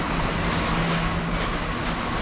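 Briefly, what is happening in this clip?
Steady machine noise and hum filling a large metal building.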